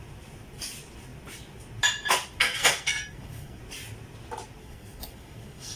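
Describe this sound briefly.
Kitchen handling sounds.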